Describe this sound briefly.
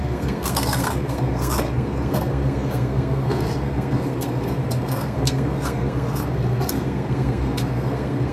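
Chewing and crunching mouthfuls of Caesar salad pizza, with many small scattered crunches over a steady low hum.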